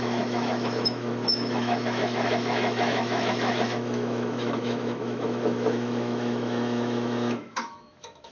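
Drill press motor running with a twist bit cutting a hole through a steel bracket, throwing a long curly chip. The harsh cutting noise drops away about three and a half seconds in. The motor hum stops suddenly near the end, followed by a few light knocks.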